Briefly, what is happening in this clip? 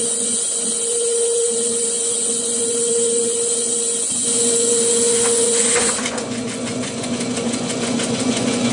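Homemade CNC lathe turning a nylon workpiece at 500 rpm with a carbide insert, running with a steady hum and a high whine as the nylon comes off in a long stringy chip.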